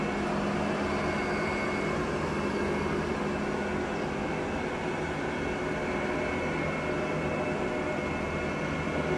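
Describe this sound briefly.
Robot vacuum cleaner running with a steady whir and a thin, steady high whine over it.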